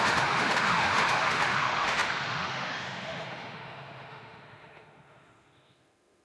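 Miniature railway train passing close by: locomotive and passenger carriages running along the track with a few sharp clicks, fading away over about six seconds as it moves off.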